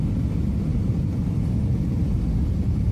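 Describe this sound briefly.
Steady low rumble of an airliner's jet engines and the rush of air over the fuselage, heard inside the cabin at a window seat as the plane descends. It holds even throughout, with no changes in pitch or level.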